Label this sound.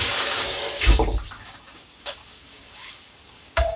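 water tap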